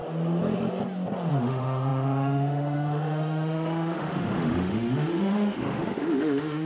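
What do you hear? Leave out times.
Rally cars' engines at full throttle, climbing in pitch through each gear and dropping at every upshift, over and over, with some tyre squeal.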